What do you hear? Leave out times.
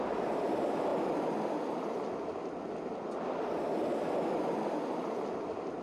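Freeway traffic: cars passing one after another, each a swell of tyre and engine noise that rises and fades away, about seven passes.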